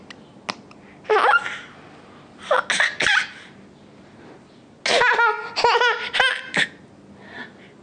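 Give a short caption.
Baby laughing in four bursts of giggles.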